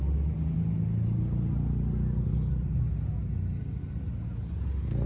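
Car engine idling close by, a steady low rumble.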